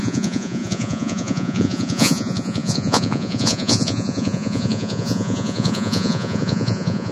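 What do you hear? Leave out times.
A small engine running steadily at idle.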